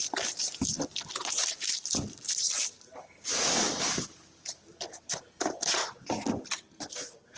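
Cardboard trading-card boxes handled on a tabletop: a run of small knocks, taps and rustles, with one longer rustling, tearing-like sound about three and a half seconds in.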